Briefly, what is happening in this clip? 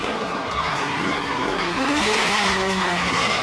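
Stunt car drifting, its engine revving hard with the revs wavering up and down as the tyres squeal and skid.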